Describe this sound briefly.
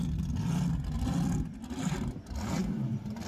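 Supercharged engine of a Holden Torana revving hard during a burnout.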